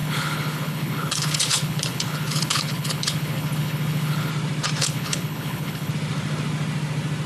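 Light clicks and taps as a tape measure and a bent steel bar are handled and held together for measuring: a quick run of clicks about a second in, and a few more later. A steady low hum sits underneath.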